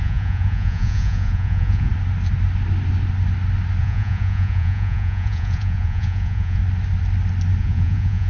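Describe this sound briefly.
Toyota Tundra's 5.7-litre V8 idling steadily, a low even rumble.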